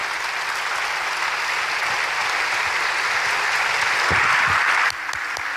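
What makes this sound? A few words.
applause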